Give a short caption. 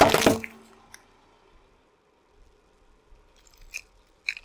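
Two small wooden chest-shaped boxes cracking and splintering under a car tyre.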